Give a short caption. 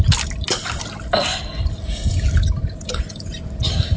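Water dripping and splashing off a wet fishing handline as it is hauled in by hand, with scattered small clicks.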